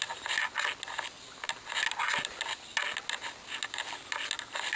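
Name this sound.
footsteps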